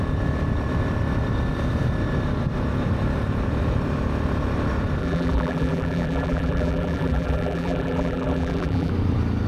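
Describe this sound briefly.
ATV engine running steadily as it rides along.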